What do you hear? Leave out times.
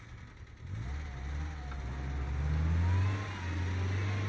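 An SUV's engine revving hard while the vehicle is stuck in mud and being pulled on a tow strap.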